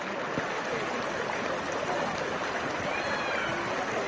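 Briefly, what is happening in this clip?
Small stream rushing and splashing over rocks in a little cascade.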